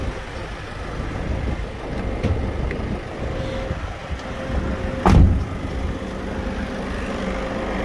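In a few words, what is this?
van engine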